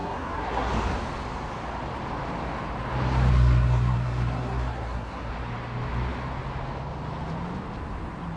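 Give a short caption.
Road traffic: several cars pass one after another, each swelling and fading.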